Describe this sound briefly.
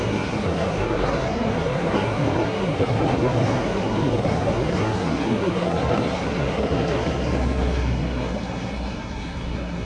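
Two executive passenger trains, the Argo Sindoro and the Argo Bromo Anggrek, passing close on adjacent tracks.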